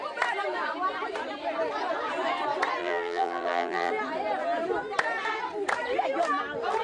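A crowd of women's voices talking and calling out all at once, with a few scattered sharp hand claps.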